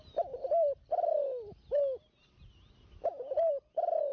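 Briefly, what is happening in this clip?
Spotted dove cooing.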